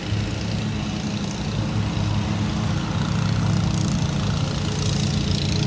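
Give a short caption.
Several lawnmowers running, a steady engine hum.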